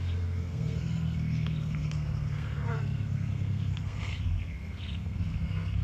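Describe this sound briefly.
Insect buzzing close to the microphone, a steady low drone that shifts pitch a couple of times, with a few short bird chirps.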